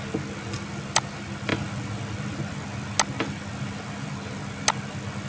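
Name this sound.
mouse click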